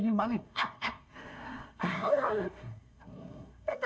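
Loud, theatrical vocalising: a man's wavering shout in the first half-second and two short sharp bursts, then a long falling cry about two seconds in.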